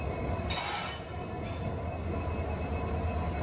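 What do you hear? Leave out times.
WDP4D diesel locomotive rolling slowly past at close range, its two-stroke EMD diesel engine giving a deep steady rumble that grows louder as it nears, with a thin high squeal of wheels on the rails.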